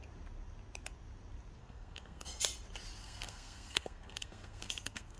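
A kitten crunching dry kibble: short, crisp cracks coming in quick clusters, over a steady low hum.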